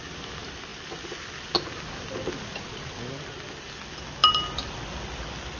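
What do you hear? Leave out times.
A stainless-steel spoon taps, clinks and scrapes against a nonstick electric griddle plate while scooping up crispy scorched fried rice.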